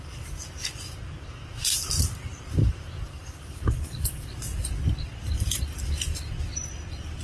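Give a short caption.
A monkey feeding on mango in a tree: scattered crisp crackles and clicks of leaves and twigs.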